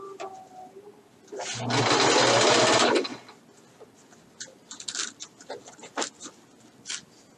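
Home sewing machine running in one short burst of about a second and a half, its motor speeding up as it stitches. It is backstitching across the thick junction where four seams of the pants meet. Light clicks and taps of fabric and machine handling follow.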